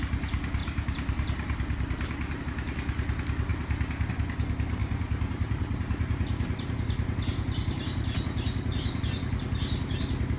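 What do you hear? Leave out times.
A small engine running steadily, a low even drone with a fast pulse.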